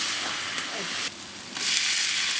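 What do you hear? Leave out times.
Food sizzling in hot oil in a pan while it is stirred.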